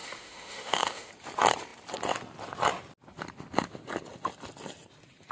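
Hands digging and pulling in wet mud and soil around the base of a water taro plant, making irregular scraping strokes about two a second.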